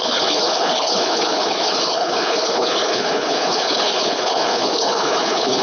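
Steady rushing background noise with faint light crackles and rustles scattered through it.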